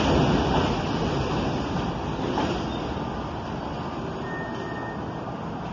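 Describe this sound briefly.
R68A subway train rolling past on elevated track, a steady rumble of wheels on rail that fades gradually as the train moves on.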